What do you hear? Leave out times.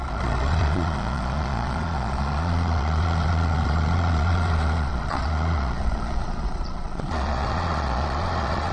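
Swaraj 744 FE tractor's three-cylinder diesel engine running as it tows a mud-loaded trolley.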